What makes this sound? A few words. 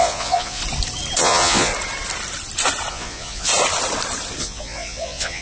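water splash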